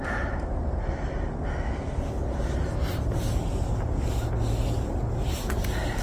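Soft rubbing and handling noise on a smartphone's microphone as it is moved and tilted, over a steady low rumble.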